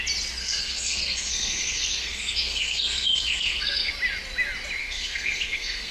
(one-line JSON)
{"title": "Grgar, Grgar, Slovenia - Grgar Slatna", "date": "2020-06-20 09:05:00", "description": "Birds in forest. Recorded with Sounddevices MixPre3 II and LOM Uši Pro.", "latitude": "46.01", "longitude": "13.66", "altitude": "357", "timezone": "Europe/Ljubljana"}